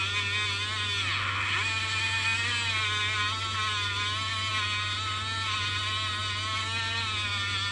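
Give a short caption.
Handheld rotary tool (Dremel) with a sanding drum grinding the corners of a small steel axe head. It gives a high whine whose pitch dips and recovers several times as the drum is pressed into the steel.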